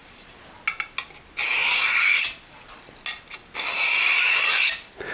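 Steel knife blade drawn along a diamond sharpening rod, making two long, high scraping strokes about two seconds apart, with light clicks of blade against rod between them.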